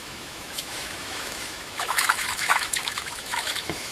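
Shallow stream water trickling softly over sand and stones, with a run of small irregular clicks and crackles from about halfway through.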